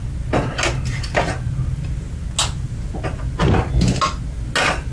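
Irregular light clicks and taps, about seven of them, from a screwdriver and small parts being handled inside an opened DLP projector's plastic housing.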